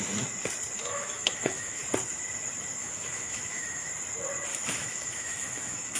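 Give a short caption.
Night-time insect chorus, a steady high-pitched trill, with scattered clicks and scuffs over it.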